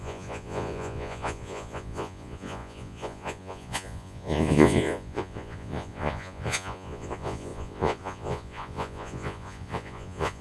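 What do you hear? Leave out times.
Close-miked eating of pork kimchi stew.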